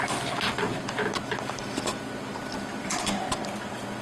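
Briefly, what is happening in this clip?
Computer keyboard being typed on in irregular bursts of clicks, over a low steady hum.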